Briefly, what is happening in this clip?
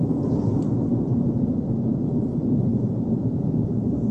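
Car driving: steady low road and engine rumble.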